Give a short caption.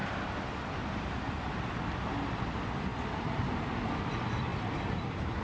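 Steady rumbling traffic noise with no distinct events.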